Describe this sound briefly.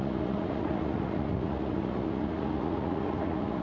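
Tokyu 8500 series electric train running at a steady cruising speed, heard inside the car: an even hum of several steady tones over the rumble of wheels on the rails, holding the same pitch throughout.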